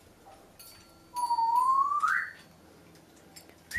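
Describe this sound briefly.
Congo African grey parrot whistling: four separate whistles, one rising, two falling and one that wavers.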